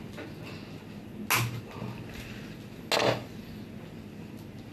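Two sharp plastic snaps from handling zip ties on a 3D printer's extruder, one about one and a half seconds in and a louder one just after three seconds, with a few faint ticks between.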